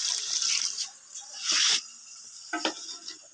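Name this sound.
pouring water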